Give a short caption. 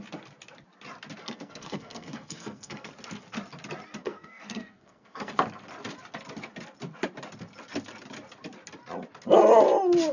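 Yellow Labrador–golden retriever mix dog spinning and hopping on a wooden deck, with a patter of clicks and jingling as it moves.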